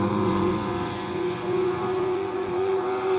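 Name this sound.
model airplane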